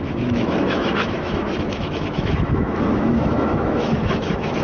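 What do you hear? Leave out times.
A wet wipe rubbed hard back and forth over an aluminium roof panel, scrubbing off residual silicone sealant.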